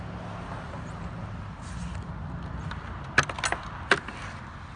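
A quick run of four or five sharp clinks a little over three seconds in, over a steady low background hum.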